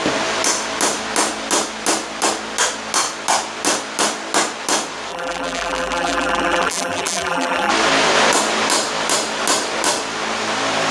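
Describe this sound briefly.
Hammer striking a scooter's dented metal wheel rim to tap the dent out.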